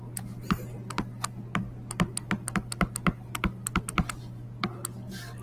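Stylus tapping and clicking on a tablet screen while handwriting: a fast, irregular run of faint sharp clicks, over a faint steady low hum.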